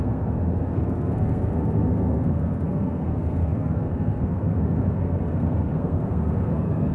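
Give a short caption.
Steady road and engine noise of a moving car, heard from inside the cabin.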